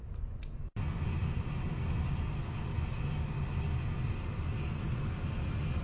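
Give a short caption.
Steady low mechanical rumble with a faint high whine, heard inside a turning Ferris wheel gondola.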